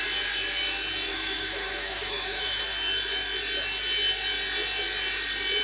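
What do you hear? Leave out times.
Small indoor RC helicopter in flight: a steady high-pitched whine of its electric motors and buzz of its rotors.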